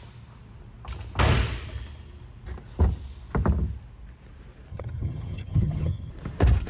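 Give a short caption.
A hatchback's carpeted boot floor panel being handled and set back down over the spare-wheel well: a series of about eight thumps and knocks, with rustling between them.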